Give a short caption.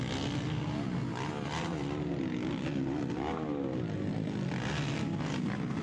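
Motocross motorcycle engines revving up and falling back over and over as riders take the dirt jumps, with spectators' voices mixed in.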